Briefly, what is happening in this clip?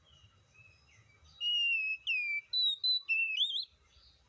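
Oriental magpie-robin (Copsychus saularis) singing: loud, clear whistled phrases of sweeping notes that rise and fall.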